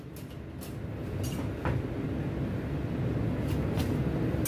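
A steady low rumble, with a few light clicks and taps as a knife cuts a lemon in half.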